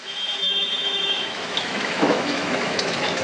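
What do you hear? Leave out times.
Water poured steadily from a bottle into a hot frying pan of sautéed vegetables, splashing as the pan fills.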